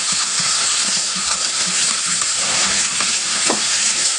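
Water running from a bathtub tap, a steady rush with a low hum under it and a couple of small knocks near the end.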